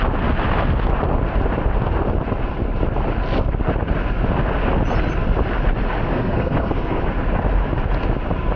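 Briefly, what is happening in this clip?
Steady wind noise on the microphone of a camera mounted on a road bike moving at race speed in the rain, mixed with the hiss of tyres on wet road and scattered small clicks.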